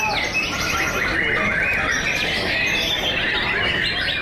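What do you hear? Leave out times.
White-rumped shamas singing in a dense, continuous chorus of whistles and rapid chattering, with people's voices underneath.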